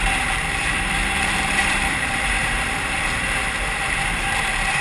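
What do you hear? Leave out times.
Polaris RZR XP 1000 side-by-side's twin-cylinder engine driving hard across sand, its pitch rising and falling several times as the throttle comes on and off, over a steady rush of wind and driving noise in the open cab.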